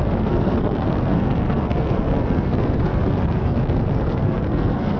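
Wind buffeting the microphone in flight: a loud, steady rush of low, rumbling noise, easing slightly at the very end.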